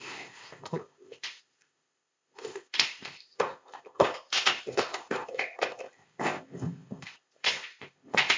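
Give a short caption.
Metal trading-card tin and its lid handled on a glass counter: irregular clanks, taps and scrapes as the lid comes off and the cardboard box inside is slid out.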